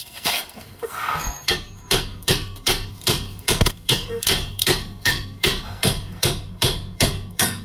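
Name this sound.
hammer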